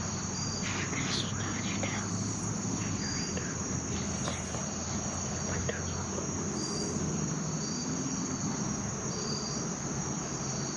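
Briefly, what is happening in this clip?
Insects trilling in a steady high chorus.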